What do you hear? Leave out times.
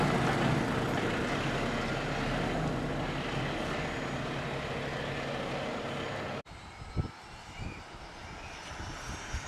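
A fire engine's diesel engine pulls away and fades.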